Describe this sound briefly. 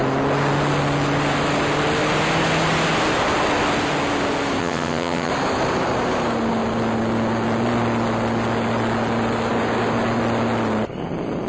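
RC airplane's motor running, heard up close from a camera mounted on the plane, with air rushing over the microphone.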